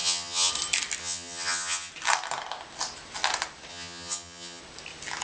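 Dry breakfast cereal being crushed between fingers, crackling and crunching in short irregular bursts.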